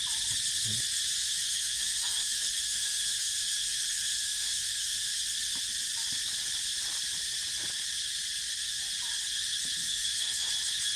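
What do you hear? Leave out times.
A steady, high-pitched chorus of forest insects droning without a break, with faint short calls scattered through it.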